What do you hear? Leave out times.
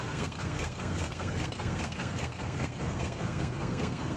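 Full-servo paper bowl forming machine (XZT-150W) running at its production speed of about 150 bowls a minute: a steady mechanical clatter made of rapid, closely spaced clicks.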